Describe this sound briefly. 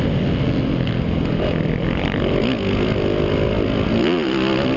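Motocross bike engine heard on board, revving up hard and dropping back over and over as the rider accelerates out of corners and shifts.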